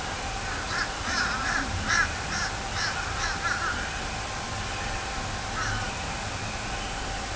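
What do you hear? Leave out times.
Crows cawing.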